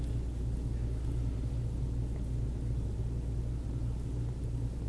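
Steady low rumbling hum of room background noise, unchanging throughout.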